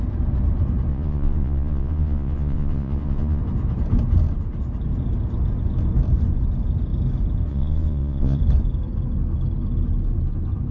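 Steady low rumble of road and engine noise inside a moving car's cabin, with a couple of brief knocks about four and eight seconds in.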